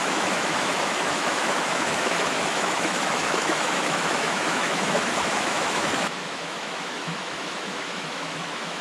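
A woodland stream rushing over rocks in a steady, even wash of water. About five and a half seconds in it drops suddenly to a softer rush.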